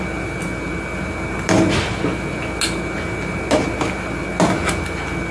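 Metal ladle clinking and tapping against a stainless steel cooking pot while foam is skimmed off boiling chicken broth. There are several short, sharp clicks, the loudest about one and a half seconds in, over a faint steady background tone.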